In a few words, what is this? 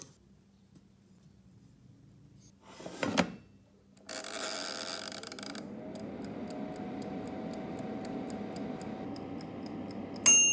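kitchen appliance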